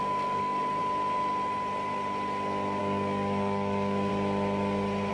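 Transistor radio's loudspeaker giving out a steady test tone from a tuned-in signal, with a hum and hiss underneath, while its FM RF trimmer is adjusted for maximum output during alignment.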